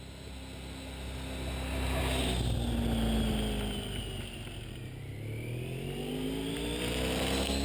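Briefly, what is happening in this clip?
Honda ST1300's V4 engine with Staintune mufflers making repeated fly-bys: the exhaust note swells as the bike approaches, drops in pitch as it goes past, and fades, with revs rising and falling in between.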